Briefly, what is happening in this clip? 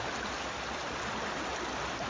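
Steady rushing of a fast river current running over a rocky, riffled bed.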